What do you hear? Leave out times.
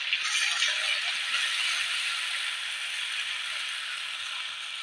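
Pounded chilli-garlic and belacan paste sizzling in hot oil in a steel wok: a loud sizzle starts suddenly as the paste goes in and slowly eases.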